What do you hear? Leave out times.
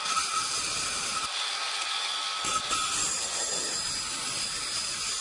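Benchtop bandsaw with a wood-cutting blade running and cutting 4 mm aluminium plate: a steady motor hum under harsh cutting noise.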